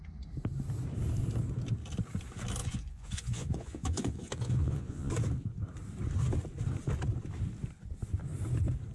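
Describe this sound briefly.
Irregular knocks, clicks and rustling from gloved hands searching around a car's steering wheel and dashboard, over an uneven low rumble of handling noise.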